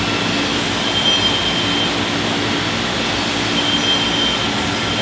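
Steady hum of machinery running in a saw-sharpening shop, with a faint high whine that comes back about every two and a half seconds.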